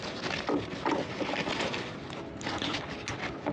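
Small plastic clicks and rubbing of gloved hands handling wiring connectors, plugging an LED headlight bulb's cable into the car's wiring: a handful of irregular short clicks, the sharpest about three seconds in.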